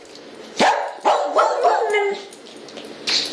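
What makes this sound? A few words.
dog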